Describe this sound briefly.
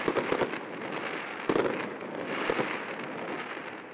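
Aerial fireworks going off: many sharp bangs at irregular intervals over a continuous hiss from the burning shells.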